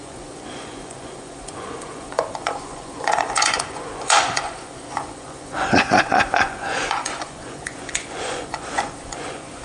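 Gloved hands handling an electric motorbike's wiring harness and motor controller: scattered light clicks and rustles of plastic connectors and wires. The sharpest click comes about three and a half seconds in, and a quick run of clicks follows around five and a half seconds in.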